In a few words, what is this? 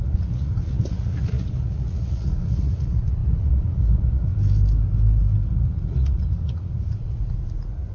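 car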